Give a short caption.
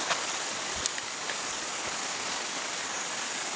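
Steady rushing of a fast-flowing stream that slowly grows fainter, with a few faint clicks.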